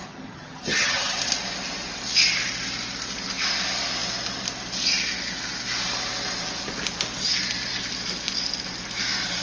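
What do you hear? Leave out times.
Yorkshire pudding batter poured into a muffin tin of hot tallow, sizzling as it hits the fat.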